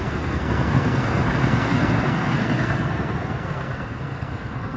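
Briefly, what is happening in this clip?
An MBTA commuter rail train, hauled by a diesel locomotive, approaching and passing.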